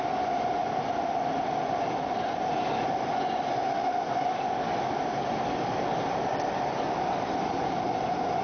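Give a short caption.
SMRT C151 metro train running at speed through an underground tunnel, heard from inside a crowded car.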